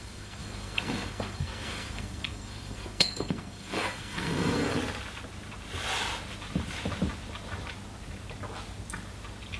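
A whisky taster's mouth and breath sounds while holding a sip on the tongue: a sharp click about two and a half seconds in, then two heavy breaths out, and light knocks as the glass is set down on the table.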